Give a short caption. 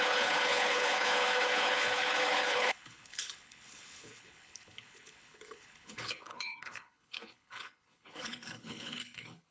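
Electric meat grinder's motor running steadily while grinding soft slime through the plate.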